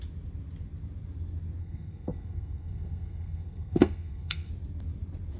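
Plastic fender-liner rivets being pried out with a flathead screwdriver: a few sharp clicks and snaps, the loudest about three and a half seconds in, over a steady low hum.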